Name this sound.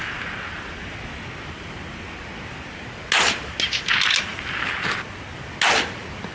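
rifle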